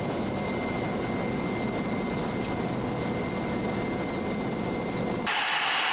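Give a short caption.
Steady turbine and rotor noise heard inside an AgustaWestland EH-101 Merlin helicopter in flight. It switches abruptly several times between a louder rush and a quieter stretch that carries a steady high whine.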